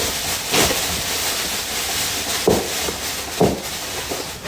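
Cardboard box and its packing rustling and scraping as hands dig into it, with three sharp snaps or creaks, the loudest about halfway through.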